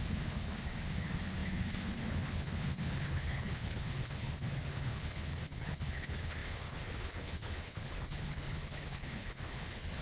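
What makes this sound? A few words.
insect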